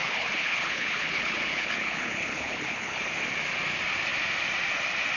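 Steady rushing of a river in flood, fast brown floodwater pouring through the broken piles of a wooden bridge.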